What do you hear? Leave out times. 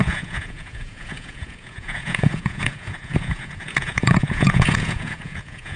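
2011 Canyon Nerve AM 7 full-suspension mountain bike descending a rough dirt trail at speed: a constant bed of tyre and trail noise with frequent rattling clicks and knocks from the bike.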